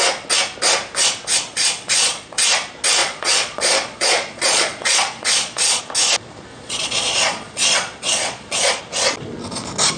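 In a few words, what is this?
rasp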